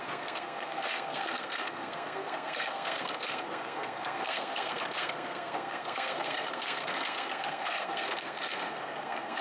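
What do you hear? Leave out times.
Canon imageRUNNER ADVANCE colour copier printing multiple sets into its inner finisher: a steady mechanical running with frequent sharp clicks as sheets are fed and ejected and the finisher tray offsets each collated set.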